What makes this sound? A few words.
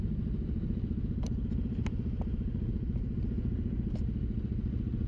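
motorcycle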